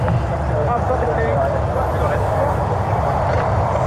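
Steady roadside traffic and wind rumble picked up by a police body-worn camera's microphone, with faint indistinct voices about a second in.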